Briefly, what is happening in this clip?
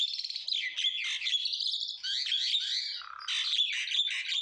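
Javan myna (jalak kebo) singing without pause: a dense, loud stream of chirps, whistles, trills and harsh squawks.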